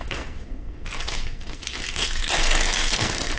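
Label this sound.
foil wrapper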